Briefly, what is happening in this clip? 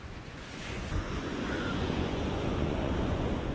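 Ocean surf breaking and washing up a sandy beach.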